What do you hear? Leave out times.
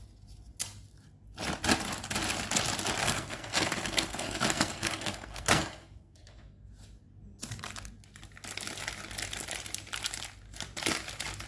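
Plastic snack packet crinkling and crackling as hands squeeze and open a bag of Uncle Chipps potato chips, with several short pauses.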